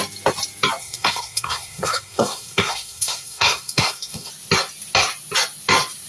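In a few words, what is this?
spatula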